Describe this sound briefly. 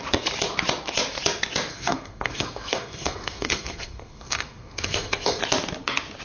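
A deck of oracle cards being shuffled by hand.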